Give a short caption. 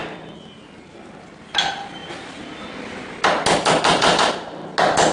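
Small hammer striking a wooden handrail joint in quick runs of taps.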